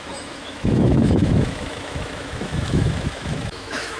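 Wind buffeting the microphone in two gusts of low rumble, the first starting suddenly about a second in and the louder, a weaker one near the end.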